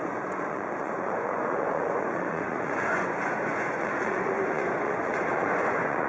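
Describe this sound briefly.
Jet engines of a Boeing 777-300 airliner heard from a distance as it comes in to land: a steady noisy rumble.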